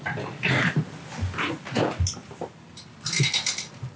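Soft rustles and creaks of a person settling back onto a padded treatment table, a few separate small bumps, then a brief spell of fine rapid rustling near the end.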